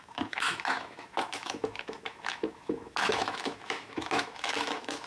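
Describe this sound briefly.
Crumpled plastic bottle crinkling and crackling in bursts as it is handled and squeezed, with liquid pouring from it into a plastic tub.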